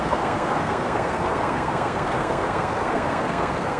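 Steady rain falling, an even hiss with no let-up.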